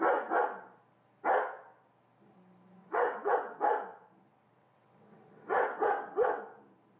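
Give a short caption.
A Weimaraner barking repeatedly at a cat on its bed.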